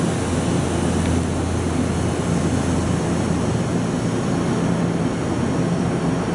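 Steady rumbling noise with a low hum, the running sound of an electric train.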